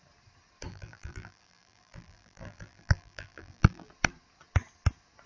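Stylus tapping and clicking on a tablet screen while handwriting: scattered light taps, then about five sharper clicks over the second half.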